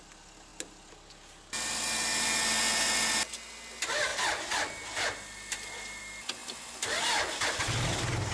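Backhoe engine being jump-started: it cranks on the starter in two goes, then catches and settles into a steady run near the end. Its battery is flat, which the owner puts down to a phantom load draining it. A thump and a click come at the very start.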